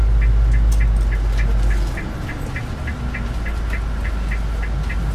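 Coach's engine and road drone heard from inside the cabin, easing off about one and a half seconds in, with a fast, even ticking running over it.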